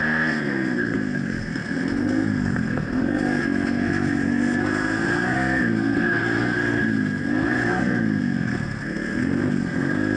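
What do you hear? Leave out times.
Pit bike's small engine revving hard while riding, its pitch climbing and dropping again and again with throttle and gear changes.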